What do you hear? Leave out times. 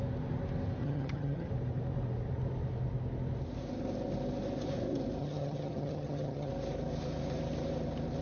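Car engine and road noise heard from inside the cabin while driving. The engine's hum is steady and shifts in pitch now and then as speed changes.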